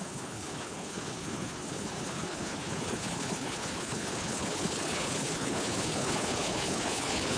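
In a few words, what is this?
floodwater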